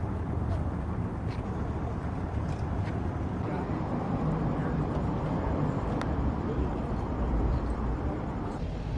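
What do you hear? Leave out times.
Hot rod roadster's engine running at idle, a steady low rumble, with a few sharp clicks over it.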